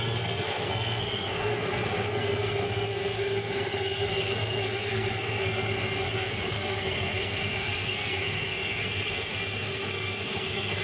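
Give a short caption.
Boeing 747-400 freighter's four turbofan engines running at taxi power.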